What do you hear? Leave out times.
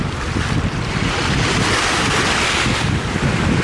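Wind-driven waves splashing on choppy open water, with wind rumbling on the microphone.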